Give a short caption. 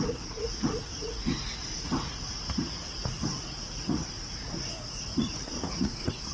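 Insects chirring in a faint, steady high drone.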